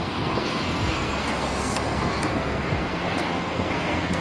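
Steady jet roar of an Airbus A320-family airliner passing low on final approach, mixed with wind buffeting the microphone.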